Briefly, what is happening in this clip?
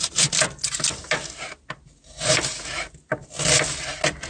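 Kitchen-knife cuts and scrapes on a chopping board as onion and red chillies are sliced and chopped, in irregular strokes.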